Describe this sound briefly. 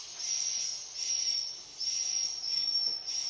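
Swiftlet calls: high, buzzy chirps repeated over and over in quick succession, with no break.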